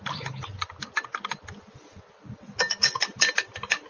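A metal spoon clinking rapidly against the inside of a drinking glass while stirring coffee, with a brief glassy ring on some strokes. There is a flurry of clinks, a quieter pause about one and a half seconds in, then another quick run of clinks.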